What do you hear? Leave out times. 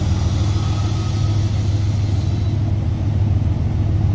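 Goods train running: a steady low rumble and hum.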